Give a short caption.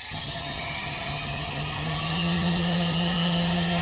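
The MTT Y2K superbike's Rolls-Royce Allison 250 gas turbine runs with a high, steady whine.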